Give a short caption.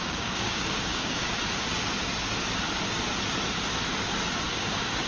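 Airliner cabin noise aboard a McDonnell Douglas MD-80 on final approach: a steady rush of airflow and engine noise.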